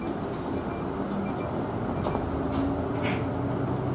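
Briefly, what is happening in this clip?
Bus cabin sound on the move: engine and road noise, the engine note rising and falling a few times as the bus pulls along.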